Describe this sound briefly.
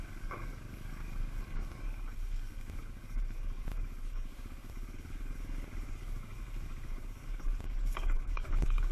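Dual-sport motorcycle running at low speed over rough ground, heard from a helmet-mounted camera, with a heavy low rumble on the microphone. Scattered sharp knocks from bumps.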